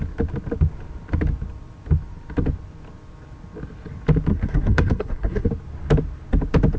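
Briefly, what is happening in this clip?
Computer keyboard and mouse clicks.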